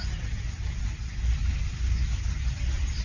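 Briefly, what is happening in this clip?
Outdoor park ambience.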